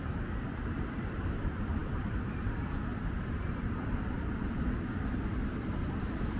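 Steady low rumble of city traffic from the streets along the boulevard, an even background noise with no single vehicle standing out.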